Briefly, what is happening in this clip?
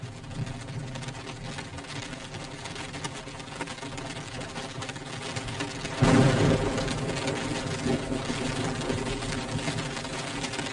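Rain beating on a windowpane: a dense, steady patter of drops on glass.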